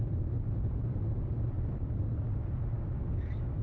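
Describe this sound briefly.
Steady, loud low rumble picked up by an outdoor nest-camera microphone, with a few faint, short high chirps scattered through it.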